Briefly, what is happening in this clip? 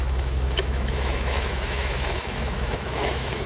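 Pork shashlik sizzling on skewers over a charcoal mangal, with scattered crackles from the hot coals.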